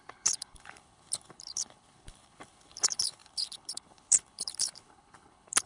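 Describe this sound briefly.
Pencil strokes scratching on paper, sped up, so they come as quick, short, high-pitched scratches with a few sharp clicks.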